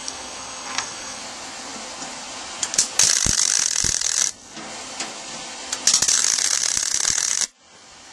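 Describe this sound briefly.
Wire-feed welder tack-welding sheet steel.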